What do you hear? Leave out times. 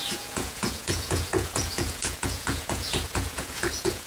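A stiff bristle brush dabbing rapidly over a thin round of dough on a metal tray.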